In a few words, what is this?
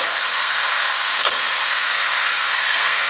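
bucket denester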